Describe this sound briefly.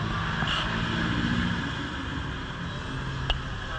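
A motorcycle engine idling steadily.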